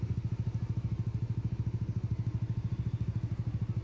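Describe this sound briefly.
A nearby engine running at a steady idle, a constant low drone.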